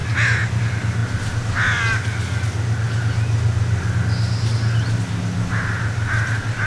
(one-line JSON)
{"title": "Haines Wharf Park, Edmonds, WA - Train #4: Haines Wharf", "date": "2019-07-23 08:23:00", "description": "Halfway between the Edmonds train depot and Picnic Point, we stop at tiny Haines Wharf Park, which is the only public access to the railroad tracks in the high-priced real estate along the waterfront -- albeit fenced-off, long-abandoned, and posted \"No Trespassing.\" We wait until a northbound freight rumbles past with nary a wave. The whole time I was waiting an unmarked security guard waited in his idling car behind me.", "latitude": "47.85", "longitude": "-122.34", "altitude": "9", "timezone": "America/Los_Angeles"}